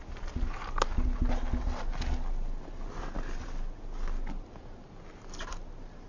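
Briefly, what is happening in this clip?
Footsteps on the forest floor, uneven and soft.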